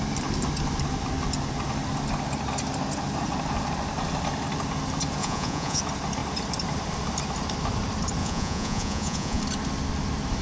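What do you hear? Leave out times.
Small bulldozer's engine running steadily.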